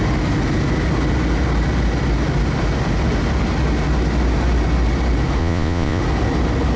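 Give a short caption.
CSX diesel locomotives accelerating past close by with a heavy, steady rumble of engines under load.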